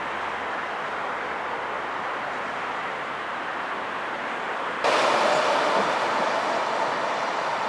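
Steady outdoor background noise, an even rush of distant road traffic. About four and a half seconds in it steps up louder and then slowly eases off.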